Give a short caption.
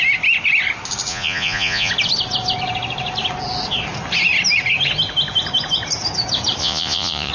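Songbirds chirping and trilling in quick bursts of high notes, with whistled slides among them.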